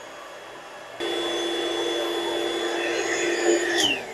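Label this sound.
air pump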